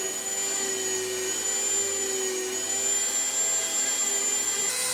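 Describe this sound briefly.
Dremel rotary tool on a flex shaft running at high speed, its small bit grinding into white pine, a steady high whine that wavers slightly in pitch.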